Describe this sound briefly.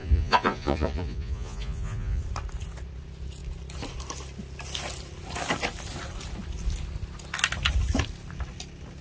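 Dry dead wooden poles and branches being pulled, knocked together and scraped through dry brush, with scattered sharp cracks and crackles of dry wood and twigs.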